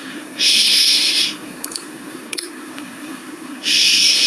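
Two soft, breathy hisses, each about a second long and about three seconds apart, with two sharp clicks between them.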